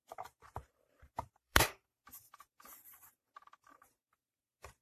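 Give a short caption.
Small plastic clicks, taps and rubbing as the temperature dial and button of a steam iron are pressed and fitted into place by hand.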